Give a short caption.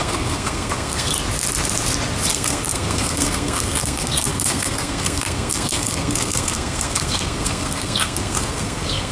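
Guinea pig chewing curly kale.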